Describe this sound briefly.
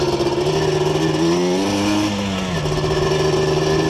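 Yamaha Blaster's 200cc two-stroke single-cylinder engine, fitted with a Doma Racing full exhaust, running under way on the move.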